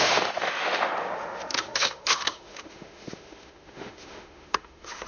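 A single 6mm Creedmoor rifle shot, loud and sudden, with its report rolling away over about a second; this is the first shot, which missed high over the coyote. About one and a half seconds in come several quick sharp clicks, the rifle's bolt being worked for another shot.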